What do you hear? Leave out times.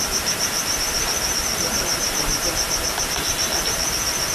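An insect trilling steadily, a high, fast-pulsing chirp over a low background hum.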